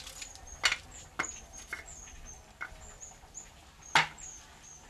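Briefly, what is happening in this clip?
Hand scraping of a hardwood block with a small metal blade, in quick repeated strokes.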